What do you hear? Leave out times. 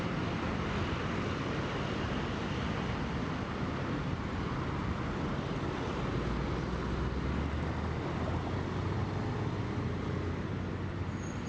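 Steady road traffic noise from passing cars and motor scooters.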